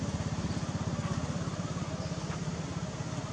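An engine idling steadily with a fast, even pulse.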